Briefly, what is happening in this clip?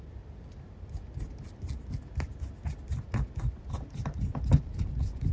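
Small metal engine-model parts being handled and fitted: light clicks and taps of tweezers, aluminium pieces and steel cam sprockets knocking together.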